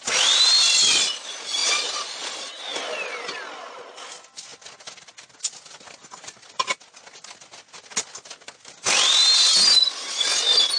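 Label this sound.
chop saw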